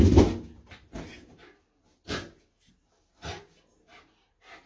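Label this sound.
dog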